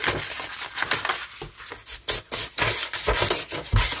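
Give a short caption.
A hand-held paper distressing tool scraping along the torn edge of embossed card stock in a series of short, irregular scratching strokes.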